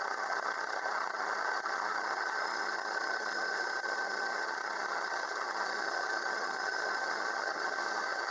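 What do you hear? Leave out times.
Helicopter running steadily, heard from on board: a constant high whine over an even engine and rotor drone.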